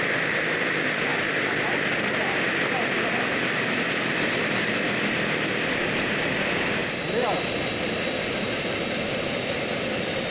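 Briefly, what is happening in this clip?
Jakadofsky Pro 5000 turbine and rotors of a 2.5 m scale model Bell 412 helicopter running as it hovers and settles onto its skids. The turbine's high whine sinks slowly as power comes back.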